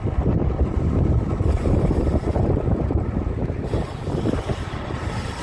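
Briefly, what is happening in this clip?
Wind buffeting the microphone of a camera moving along with road cyclists: an uneven low rumble of gusts with a hiss of rushing air above it.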